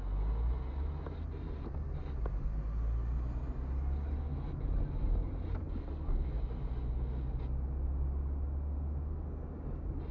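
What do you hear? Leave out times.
A car driving, heard from inside the cabin: a steady low engine drone that shifts in pitch a few times as the car speeds up and slows, under a constant hiss of tyre and road noise.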